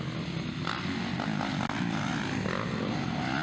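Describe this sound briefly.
Motocross dirt bike engines revving hard on a dirt track, the pitch rising and falling with the throttle as bikes accelerate and pass close by.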